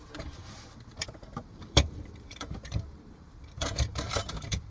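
Hard objects being stowed and shifted by hand: scattered clunks and metallic clinks, with a sharp knock about two seconds in and a burst of rattling clatter near the end.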